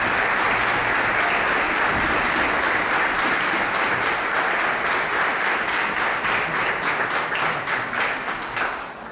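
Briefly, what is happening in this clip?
Audience applauding.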